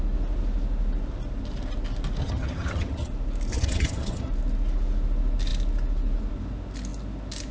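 The crisp crust of oven-baked potato sticks crackling and crunching in short bursts as the sticks are torn apart by hand, over a low hum that stops about two-thirds of the way in.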